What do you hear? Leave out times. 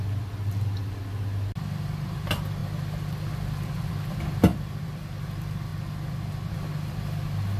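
A steady low hum that shifts in pitch a few times, with scattered clicks and light clatter.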